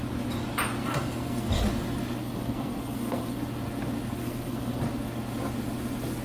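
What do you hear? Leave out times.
Sliced onion and a stick of butter sizzling in a frying pan as the butter melts, stirred with a wooden spatula.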